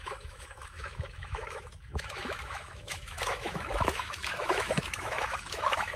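Hands digging and squelching in wet mud and shallow muddy water, with irregular wet slaps and sloshes that get louder about two and a half seconds in.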